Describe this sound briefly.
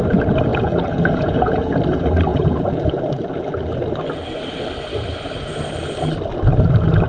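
Scuba diver breathing through a regulator underwater.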